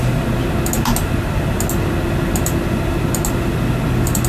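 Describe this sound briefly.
Scattered clicks of a computer mouse and keyboard, about ten in all, several in quick pairs, over a faint steady low hum.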